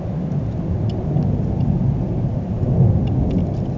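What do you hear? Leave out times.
Wind rumbling on the camera microphone, swelling and fading, with a few faint clicks.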